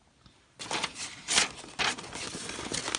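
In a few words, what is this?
tissue paper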